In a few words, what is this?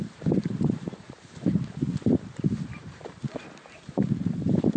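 hound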